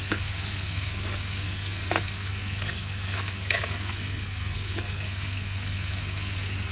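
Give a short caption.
Bean sprouts and chives sizzling in oil on a hot non-stick grill pan, with a steady low hum beneath and a few faint utensil ticks.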